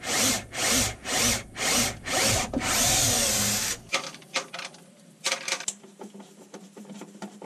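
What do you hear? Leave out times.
Cordless drill boring holes into the fibreglass top of a bow thruster tunnel: a couple of steady runs.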